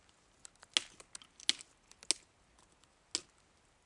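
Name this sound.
clicks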